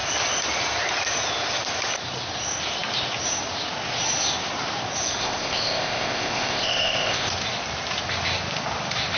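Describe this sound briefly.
Forest ambience: a steady insect-like hiss with repeated short, high bird chirps.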